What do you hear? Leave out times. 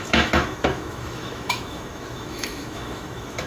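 Spatula scraping thick sweetened condensed milk out of a small glass bowl into a plastic blender jar, with a series of sharp clinks and knocks as the bowl and spatula strike the jar's rim.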